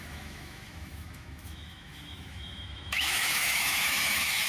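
A handheld power buffer switches on about three seconds in and runs with a loud, steady rasping hiss against the inner liner of a tubeless tyre, roughening the rubber around the puncture for a mushroom plug repair.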